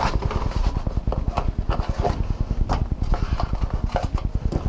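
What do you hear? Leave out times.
Scattered light clicks and knocks, irregularly spaced, from the drone's flight batteries and charging hub being handled.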